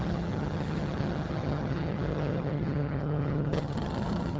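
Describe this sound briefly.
Air rushing over the onboard camera of a Parkzone Sport Cub electric RC plane in flight.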